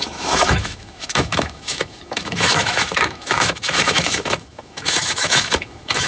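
Paper booklets and manuals rustling and flapping as they are handled and leafed through, with irregular light clicks and knocks of handling.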